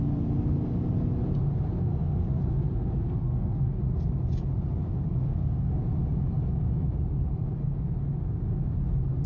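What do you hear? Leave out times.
Holden VE Commodore SS V8 running through a full Xforce aftermarket exhaust while driving, a steady low drone.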